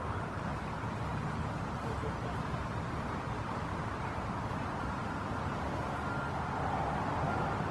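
Steady low rumble of distant road traffic, with no distinct nearby sounds standing out.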